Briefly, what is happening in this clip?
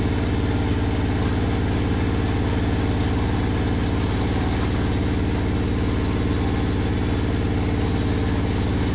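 A steady, unchanging mechanical hum, deep and constant in pitch and level, like an idling engine or running machine.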